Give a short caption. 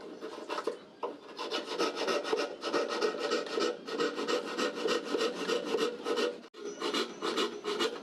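Plywood being rubbed down by hand: a long run of quick rasping strokes, with a few short pauses.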